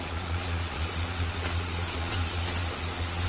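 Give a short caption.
Eastern & Oriental Express train at the platform: a steady, deep engine hum with rolling noise over it, no clear wheel clacks.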